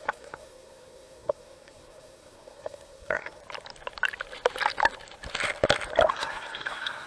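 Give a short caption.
River water sloshing and gurgling around a camera held at the waterline, with the rush of a small rocky cascade behind.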